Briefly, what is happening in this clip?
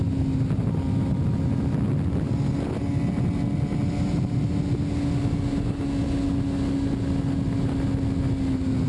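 Suzuki sport motorcycle engine running steadily at highway speed under heavy wind noise on the microphone.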